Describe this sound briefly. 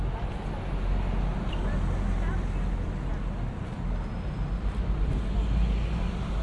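City street ambience.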